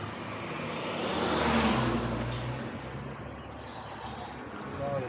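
A road vehicle passing on the street, its tyre and engine noise swelling to a peak about two seconds in, then fading away. A brief voice is heard near the end.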